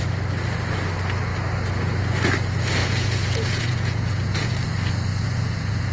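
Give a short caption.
Beach cobbles crunching and clacking underfoot and under a person's weight as he walks up, crouches and sits down on the stones, over a steady low hum.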